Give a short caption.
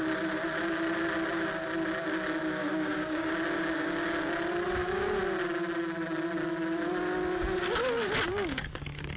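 H250 mini FPV quadcopter's motors and propellers whining steadily, heard from its onboard camera, the pitch wavering slightly as it flies.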